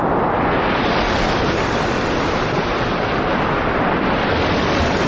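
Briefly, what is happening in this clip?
Wind and road rush from travelling along a highway, a steady noise with no engine note standing out.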